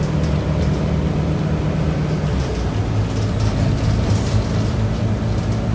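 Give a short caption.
Scania DC9 9-litre six-cylinder diesel of a Scania K94UB bus under way, heard from inside the cabin over road noise.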